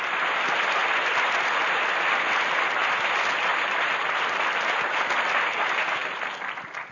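Radio studio audience applauding, the applause dying away about six and a half seconds in.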